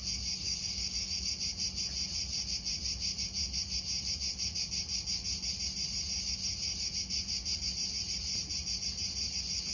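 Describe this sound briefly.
Steady chorus of insects: a continuous, high, rapidly pulsing buzz.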